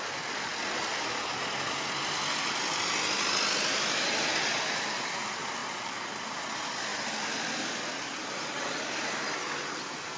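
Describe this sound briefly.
Road vehicles driving past close by.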